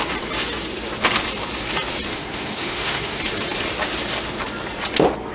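Plastic zip-top bag crinkling and rustling as hands hold it open and handle it, with one short sharp knock about four and a half seconds in.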